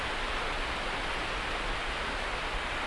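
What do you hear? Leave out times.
Steady rush of breaking surf mixed with wind buffeting the microphone.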